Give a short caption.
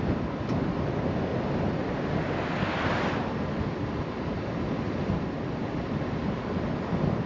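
Surf on the shore under steady wind noise on the microphone.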